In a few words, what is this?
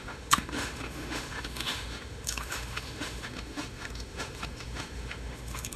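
chewing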